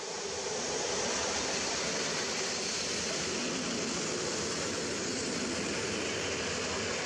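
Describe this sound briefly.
Electric multiple-unit passenger train passing close by.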